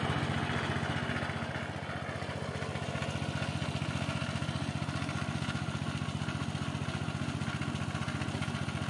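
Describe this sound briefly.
Walk-behind motor cultivator's Subaru single-cylinder four-stroke petrol engine running steadily under load as its tines churn through soil.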